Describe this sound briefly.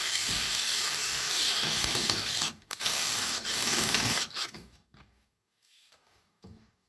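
Power drill driving a screw into a fly-screen frame bar.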